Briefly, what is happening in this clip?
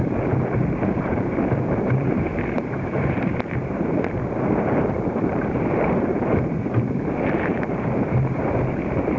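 Wind buffeting the microphone and water rushing and slapping along a sit-on-top kayak's hull as it runs through choppy, wind-driven waves: a steady, muffled rush with a few small splashes.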